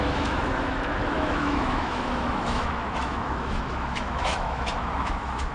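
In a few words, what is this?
wind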